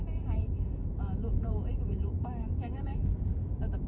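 Steady low rumble of a moving car's engine and tyres on the road, with a person talking over it in short stretches.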